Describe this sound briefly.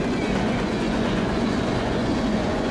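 Coal train's hopper cars rolling past: steady rumble of steel wheels on rail, with rhythmic clickety-clack over the rail joints and faint wheel squeal here and there.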